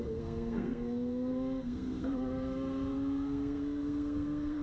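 Yamaha R6 sport bike's inline-four engine under way, its pitch climbing steadily as it accelerates, with brief dips about one and two seconds in.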